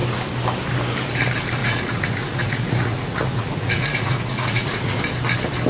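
Toy poodle eating its dinner from a bowl: faint, irregular small clicks and chewing sounds as it picks up and eats its food.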